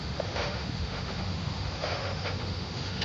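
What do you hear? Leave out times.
Insects chirring in a steady high drone, with a few brief faint rustles.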